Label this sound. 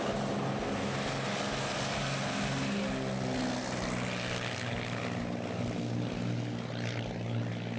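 propeller airplane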